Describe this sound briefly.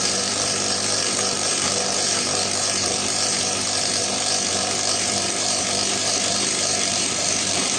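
Catpower 4226 cordless impact driver boring into a wooden beam with a 35 mm self-cut wood bit.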